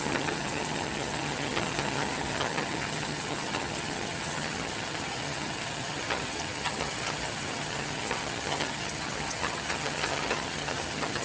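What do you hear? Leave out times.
Heavy rain pouring steadily in a thunderstorm.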